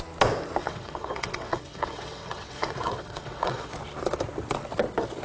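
Plastic armrest switch trim on a Cadillac SRX front door clicking and creaking as it is pried up off its retaining clips, with one sharp snap about half a second in.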